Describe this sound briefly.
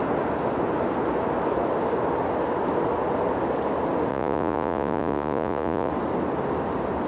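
Long electric-hauled freight train running on the Gotthard line, heard from afar: a steady, even rumble of wheels on rails.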